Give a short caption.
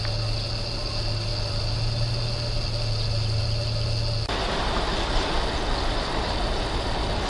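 Steady hum of a camera drone's motors and propellers, with a strong low drone and a few steady higher whining tones.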